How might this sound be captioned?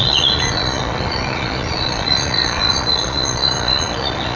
Soundscapes > Nature
The 'Dawn Chorus' can be heard on May 11, 2025, in Germany, Bavaria, Munich, Trudering early in the morning from 5:30 AM. Recorded in the urban area, mainly many different birds can be heard. The city with its S-Bahn trains, a bit of traffic, and very faintly, a cat can be heard. However, all of this is rather in the background.